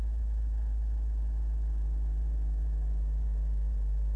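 Car audio subwoofers playing a loud, steady, very deep bass tone that holds without change.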